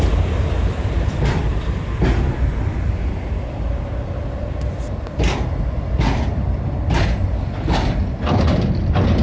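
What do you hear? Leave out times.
DE10 diesel-hydraulic locomotive approaching and passing.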